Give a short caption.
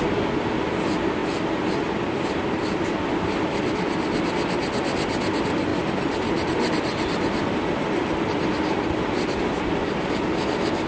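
Pencil sketching on paper: the graphite lead scratching across the sheet in many short, quick strokes.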